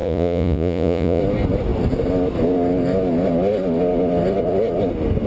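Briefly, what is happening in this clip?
Dirt bike engine running hard under load, its pitch rising and falling again and again with the throttle, heard from a helmet-mounted camera, with a low rumble of buffeting underneath.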